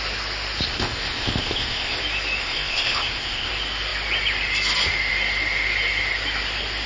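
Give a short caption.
Outdoor garden ambience with birds chirping and giving repeated fast trills, a few times over. A few short sharp clicks and knocks come through.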